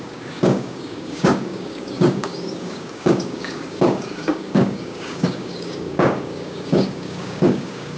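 Sharp knocks repeating at a steady pace, about one every three-quarters of a second, each ringing briefly.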